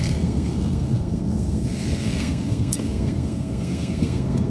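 Steady low rumble of a car's cabin, with a sharp click about three seconds in and another near the end.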